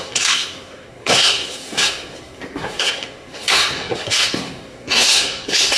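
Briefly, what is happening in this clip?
A metal fork scraping and clinking against a metal baking sheet as cooked zucchini and onion slices are scooped off it, in repeated short strokes with a few longer scrapes.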